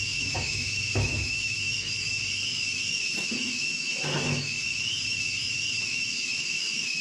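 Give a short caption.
Stovetop whistling kettle whistling at the boil.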